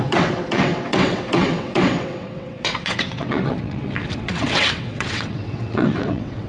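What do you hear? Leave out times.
Hammer blows on the locked tandem slider of a semi-trailer, pounded to free it so the axles can be slid: a fast even run of about nine strikes with a ringing note, and a few single strikes before and after.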